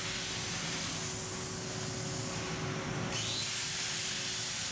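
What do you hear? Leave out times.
CNC plasma cutter torch cutting steel plate: the plasma arc's loud, steady hiss.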